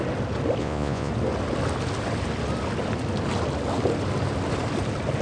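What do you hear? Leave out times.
Steady rush of water and wind with boat engines running in the background.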